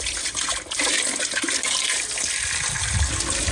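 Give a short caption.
A stream of water pouring into a large aluminium pot, splashing over the cloth and the lids of glass jars as the pot is filled around them.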